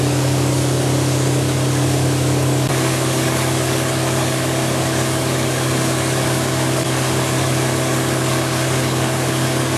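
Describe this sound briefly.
Powerboat engine running steadily at cruising speed.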